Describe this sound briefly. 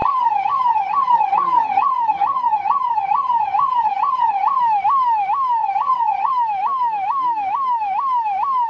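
Indian police siren in a fast yelp.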